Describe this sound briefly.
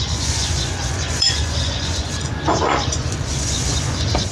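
A spoon and china clinking a few separate times as strawberry sauce is spooned into a glass dessert bowl on a saucer.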